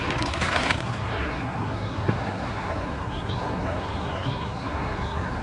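Small clear plastic parts bag crinkling as it is handled, stopping after about a second and a half. After that, faint outdoor background with a few faint bird chirps.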